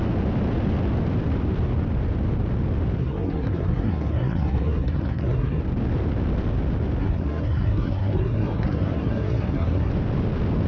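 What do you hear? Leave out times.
Steady in-flight noise of a light high-wing propeller aircraft, heard from a camera mounted on the outside of the airframe: a loud, even rush of wind buffeting the microphone, blended with the engine and propeller.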